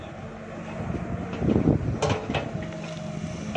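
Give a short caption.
Sumitomo S265 hydraulic excavator working: its diesel engine runs with a steady hum and picks up in surges as the boom and bucket move under load.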